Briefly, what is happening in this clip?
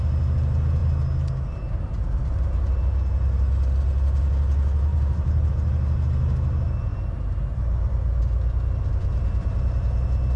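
Semi truck's diesel engine heard from inside the cab.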